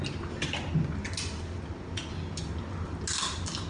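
Seafood shells being peeled and cracked by hand, along with mouth eating sounds: a string of short, sharp crackles and smacks, the loudest about one and a half seconds in and again just after three seconds.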